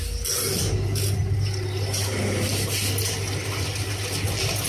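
Twin-tub washing machine's wash motor starting and running with a steady low hum as it churns the load, after its timer knob is turned for a short wash. The hum eases off near the end.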